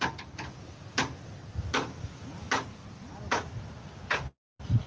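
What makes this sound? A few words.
ticking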